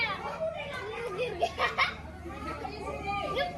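Children's voices calling and chattering, with a couple of brief sharp cracks about one and a half seconds in.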